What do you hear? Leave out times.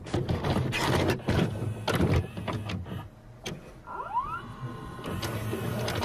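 VHS cassette being inserted into a VCR and loaded.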